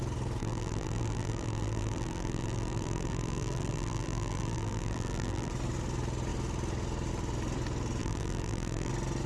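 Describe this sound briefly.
ATV engine running at a steady, unchanging pace with no let-up or revving.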